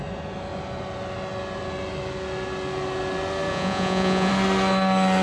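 Radio-controlled model paramotor's small propeller motor running steadily as the model climbs overhead. It is a steady buzzing hum that grows louder, loudest about five seconds in.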